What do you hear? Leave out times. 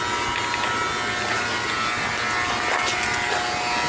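Floating pecan destoner running: a steady electric hum and buzz from its water pump and vibrating tray motor.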